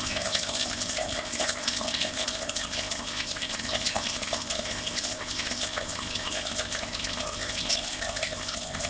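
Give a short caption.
Aquarium water trickling and bubbling steadily, with fine crackling pops throughout.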